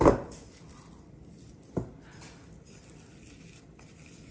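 Raw meatball mixture handled by hand against a stainless steel bowl and metal baking tray. There is a loud dull thump just after the start and a smaller knock about two seconds in.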